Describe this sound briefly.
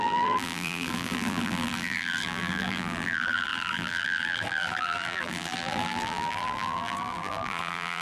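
A rally car driven hard through tight turns. The engine revs rise and fall again and again as the driver lifts off and gets back on the throttle. The tyres squeal in slides several times.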